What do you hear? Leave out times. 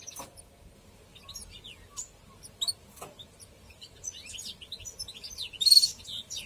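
Canaries chirping.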